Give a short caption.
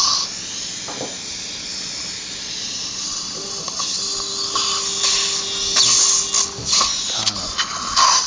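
Dental implant surgical handpiece turning a 3.5 × 10 mm guided drill, a steady whine with a lower hum as it widens the implant hole in the upper jawbone through a surgical guide.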